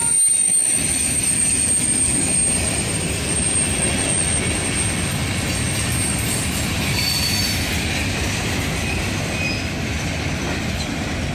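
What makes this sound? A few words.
freight train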